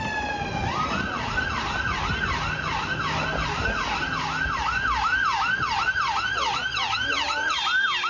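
Emergency vehicle siren on a city street: a slow falling wail that switches, about half a second in, to a fast yelp rising and falling about twice a second, over low traffic noise.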